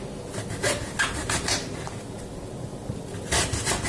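Kitchen knife cutting through a piece of fruit onto a plastic cutting board: a few short, sharp knocks about half a second in, then another near the end.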